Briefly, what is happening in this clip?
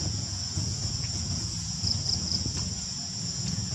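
Insects droning steadily at a high pitch, over a low rumble.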